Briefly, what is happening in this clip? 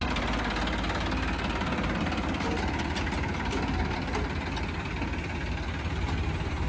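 Farm tractor diesel engine running steadily.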